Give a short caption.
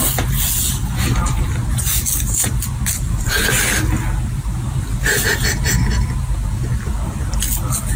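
Low steady room hum with scattered light taps and scrapes: a kitten batting and pushing a small plastic bottle cap on a tile floor.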